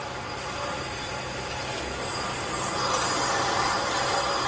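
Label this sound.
machinery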